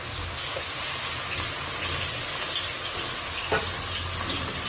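A thin white mixture is poured into a stainless steel pot of water and stirred with a metal spoon over a steady hiss, with a few light clinks of the spoon against the pot.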